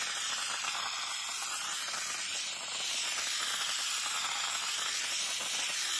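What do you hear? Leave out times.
Handheld domestic steam cleaner jetting steam through a cloth-wrapped nozzle onto soapy canvas: a steady hiss whose tone shifts slightly as the nozzle is wiped across the fabric.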